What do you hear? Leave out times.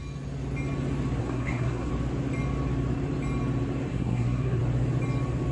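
Metra double-deck commuter train passing close, its diesel locomotive's engine running with a low steady drone over the rumble of wheels on rail.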